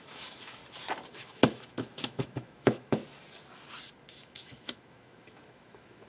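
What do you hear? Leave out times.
Sheets of printed cardstock being folded in half and handled by hand: paper rustling and sliding, with sharp crisp snaps and taps.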